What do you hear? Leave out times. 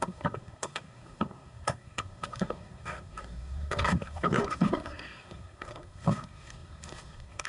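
Irregular metallic clicks and clinks of a 24mm socket and breaker bar working a scooter's rear axle nut loose and spinning it off, with a few louder knocks.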